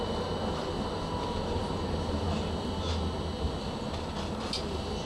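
Tram running along street track from inside the driver's cab: a steady low rumble of the wheels and running gear, a faint high steady whine, and a few short sharp clicks about three and again about five seconds in.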